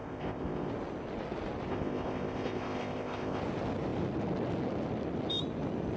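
Steady wind rushing over the microphone of a camera travelling along a road in a moving vehicle, with the vehicle's running noise underneath. A short high beep or chirp about five and a half seconds in.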